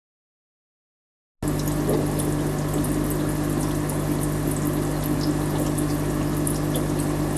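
Aquarium water trickling and dripping over a steady low hum, with faint scattered ticks. It starts abruptly about one and a half seconds in and cuts off abruptly near the end.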